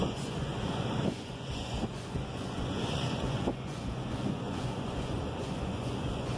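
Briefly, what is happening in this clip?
Steady road noise inside a car's cabin while driving: an even rumble and hiss with a low hum and a few faint knocks.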